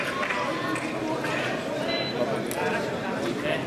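Indistinct chatter of several voices in a large, echoing hall, with a few brief sharp clicks.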